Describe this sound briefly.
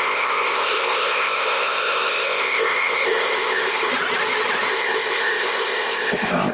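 Power drill spinning a 35 mm hole saw through a plywood floor. After a short blip of the trigger.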